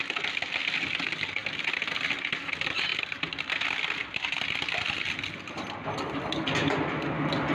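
Industrial shredder tearing and crushing material: a continuous dense crackling and crunching, easing briefly about five and a half seconds in.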